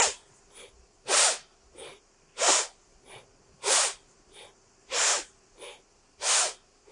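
A person breathing forcefully and rhythmically in time with yoga arm movements: six sharp, hissing breaths about 1.3 seconds apart, each followed by a much fainter breath.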